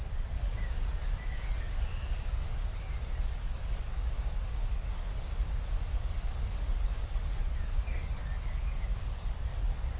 Berlin, Buch, Mittelbruch / Torfstich - wetland, nature reserve
16:00 Berlin, Buch, Mittelbruch / Torfstich 1